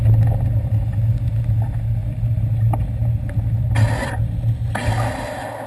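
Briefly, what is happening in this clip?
Traffic and riding noise on wet city streets, picked up by a bicycle's handlebar-mounted camera.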